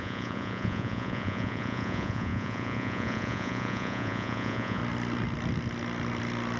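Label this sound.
truck engine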